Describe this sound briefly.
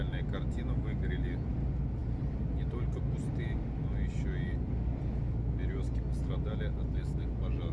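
Truck cab interior while cruising on a highway: the diesel engine and tyres give a steady low drone.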